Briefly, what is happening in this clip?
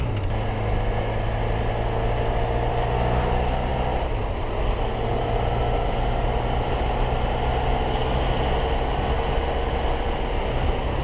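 Motorcycle engine running at a steady cruising speed with wind rushing over the bike-mounted microphone.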